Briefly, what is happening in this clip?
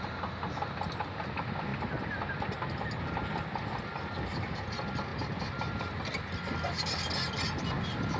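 Komatsu D155A crawler bulldozer on the move: its diesel engine runs steadily, with rapid clicking and clanking from its steel tracks.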